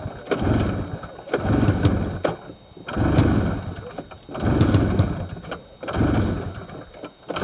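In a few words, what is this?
snowmobile engine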